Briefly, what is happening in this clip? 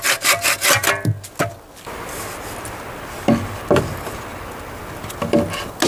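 Handsaw cutting through a pine block, long even strokes that turn into quicker short strokes as the cut finishes.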